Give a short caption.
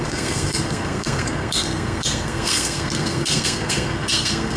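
Close-up eating sounds of saucy black bean noodles: scattered wet smacks and slurps, with metal chopsticks clicking against a ceramic bowl, over a faint steady hum.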